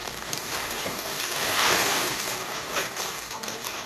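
Pine pellet cat litter pouring from its plastic bag into a cloth-lined basket: a continuous hiss of falling pellets with small clicks, heaviest about two seconds in.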